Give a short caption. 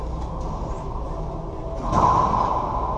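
Racquetball rally: a few sharp ball strikes off racquets and the court walls.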